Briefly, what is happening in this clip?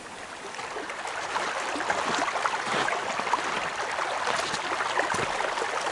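Rushing water of a mountain stream.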